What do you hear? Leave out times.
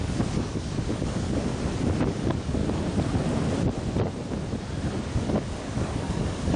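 Strong wind buffeting the microphone: a loud, unbroken rumble that rises and falls with the gusts, over choppy sea water.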